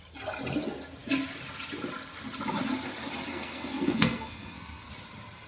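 Toto Drake toilet flushing with the tank lid off: water rushes out of the tank through the flapper valve, then tapers away. Two sharp knocks come through the rush, about a second in and about four seconds in.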